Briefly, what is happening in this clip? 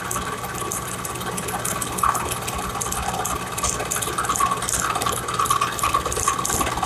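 A handheld electric power tool running with a steady whine while its bit cuts into a wooden airgun stock, with many small ticks of wood chips throughout.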